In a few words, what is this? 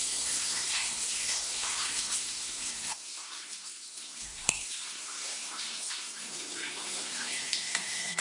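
water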